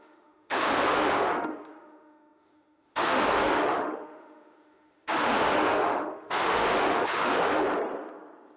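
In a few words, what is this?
pistol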